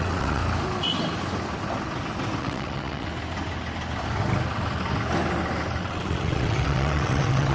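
Farm tractor diesel engines running while hauling a trailer through deep mud, a steady low engine drone. The engine note drops back about half a second in and picks up again near the end.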